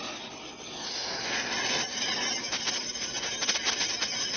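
Oxy-fuel cutting torch with a straight tip hissing as its flame heats the steel of a dump-bed hinge assembly to start a cut. It grows louder about a second in, and sharp crackles and pops come in from about halfway.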